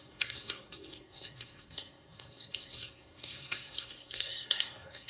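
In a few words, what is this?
paper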